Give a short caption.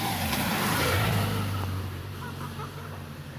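A motorcycle passes close on a wet road.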